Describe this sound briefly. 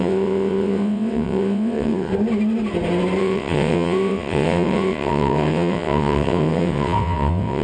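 2JZ straight-six engine of a Toyota Altezza drift car, heard from inside the cabin, revving up and down again and again under throttle while drifting.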